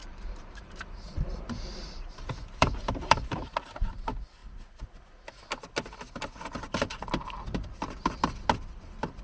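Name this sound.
detailing brush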